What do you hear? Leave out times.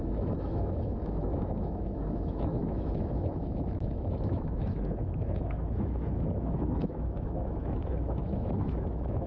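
Dishwasher wash cycle heard from inside the tub: water jets from the spray arms pelting the dishes and racks in a continuous rushing wash, with a steady low hum underneath.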